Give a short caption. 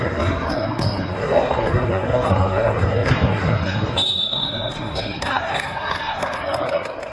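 Basketball bouncing on a gym's hardwood floor in a large echoing hall, with voices calling out from the court and sidelines.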